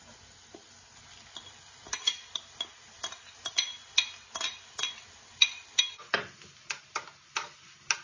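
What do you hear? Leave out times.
Cooked rice being stirred into sautéed onions and peppers in a nonstick saucepan with a spoon.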